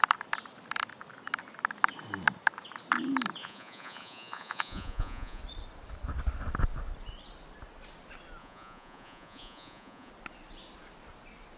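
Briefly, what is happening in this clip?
Small birds chirping in woodland.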